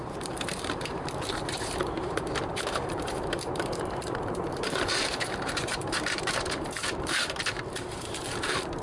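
Clear plastic packaging crinkling and crackling under the hands as sticky tape is peeled off it and the plastic sleeve is pulled open, a continuous run of small crackles with louder handfuls about four and a half and seven seconds in.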